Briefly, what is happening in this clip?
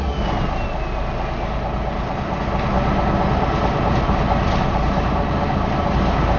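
MAN NL313 A21 city bus's diesel engine running as the bus drives, heard on board.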